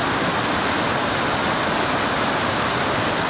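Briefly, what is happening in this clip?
South Fork Snoqualmie River in flood after heavy rain, rapids rushing over rocks in a steady, unbroken whitewater rush.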